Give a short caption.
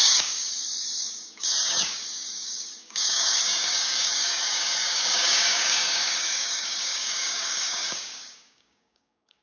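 Steady low hum.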